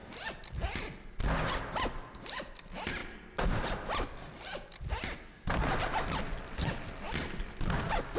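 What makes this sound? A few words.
suitcase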